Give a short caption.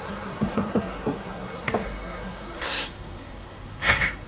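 Silicone spatula stirring and scraping thick miso broth in a stainless steel pot.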